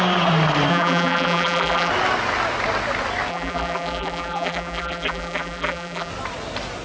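Ring announcer's drawn-out call of a fighter's name over a PA, falling steadily in pitch and ending about one and a half seconds in. Crowd noise with scattered claps then fades away.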